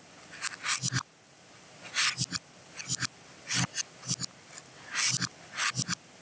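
About a dozen short, irregularly spaced bursts of quick clicking and scratching, one every half second to a second.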